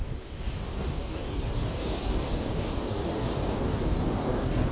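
Surf breaking and washing on a shingle beach, swelling to a louder wash around the middle, with wind rumbling on the microphone.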